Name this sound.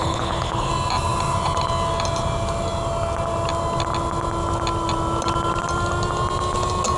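RC airplane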